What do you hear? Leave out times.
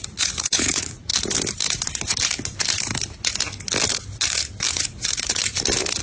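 Fingers pressing and squishing slime. First a bubbly foam slime crackles and pops under the fingertips.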